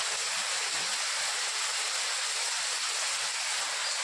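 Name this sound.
rain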